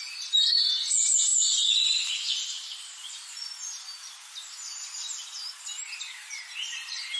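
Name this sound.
bird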